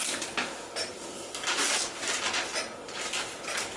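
Paper advertising brochure rustling and crinkling as a baby grabs and lifts its pages, in several short crackles.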